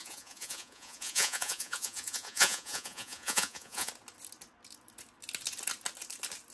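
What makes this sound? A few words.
foil wrapper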